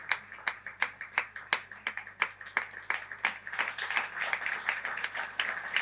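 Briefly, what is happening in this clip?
Audience applauding, many people clapping without a break.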